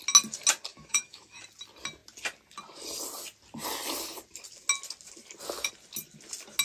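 People slurping thukpa noodles in hissing bursts, the loudest at the start and about 3 and 4 seconds in, with forks and spoons clicking against glass bowls.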